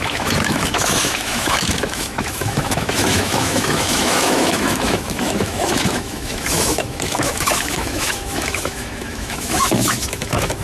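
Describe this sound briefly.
Irregular knocks and clatter of gear being handled in a boat.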